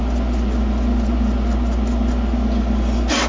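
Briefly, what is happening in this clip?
A steady low background hum.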